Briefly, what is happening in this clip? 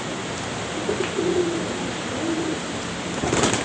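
Domestic pigeons cooing in low, wavering calls.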